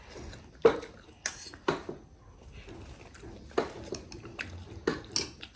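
Wooden chopsticks clicking and knocking against a plastic hotpot bowl while picking up noodles: about half a dozen sharp clicks, the loudest about half a second in.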